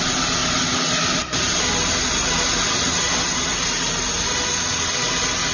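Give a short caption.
Large vertical band saw running steadily while a bark-edged wooden slab is fed through its blade and ripped lengthwise.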